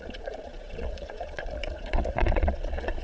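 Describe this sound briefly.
Underwater sound picked up by a spearfisherman's action camera: water moving and gurgling around the housing.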